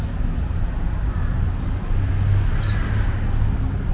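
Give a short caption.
A steady low rumble with birds chirping a few short times over it.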